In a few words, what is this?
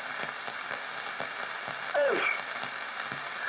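radio hiss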